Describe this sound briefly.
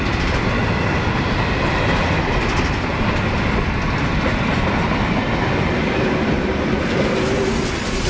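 Freight train of grain hopper wagons rolling past, wheels clicking over the rail joints with a steady rumble.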